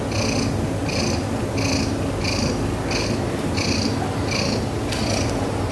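A heavily pregnant cat in labor purring steadily, a low continuous rumble. A soft, regular high-pitched pulse repeats about every two-thirds of a second over it.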